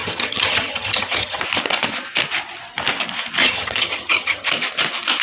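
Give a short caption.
A sheet of paper rustling and crinkling as a page is handled and cut out.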